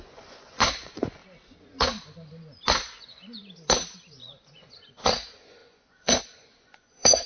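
Axe strikes splitting firewood, eight sharp chops at about one a second, each with a brief bright ring.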